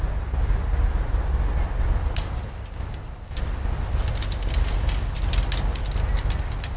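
Wind rumbling on the microphone, with scattered light ticks and clicks that come thicker in the second half.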